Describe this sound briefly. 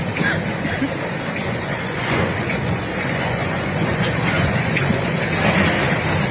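Concrete batching plant machinery running: a steady mechanical din with hissing.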